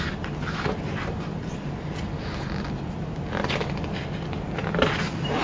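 Glossy pages of a photobook being turned and smoothed flat by hand: soft paper rustles and slides in a few short brushes, the loudest near the end.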